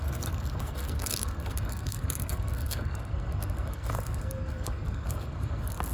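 Hands working the zipper of a hard-shell frame bag whose pull tab is broken off: scattered rustles and small clicks, with a short scratchy rasp about a second in.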